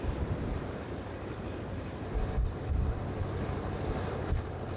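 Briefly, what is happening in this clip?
Steady rushing noise with wind buffeting the microphone, a few low thumps of gusts standing out now and then.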